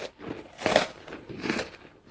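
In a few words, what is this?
food crunching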